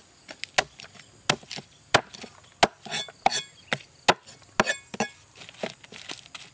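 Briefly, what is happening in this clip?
Cleaver chopping lemongrass stalks on a wooden chopping board. A few scattered knocks come first.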